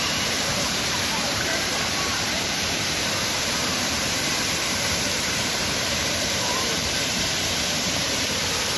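Steady rush of water pouring and spraying down from a water-park play structure onto the splash floor, unbroken and even in level, with faint distant voices underneath.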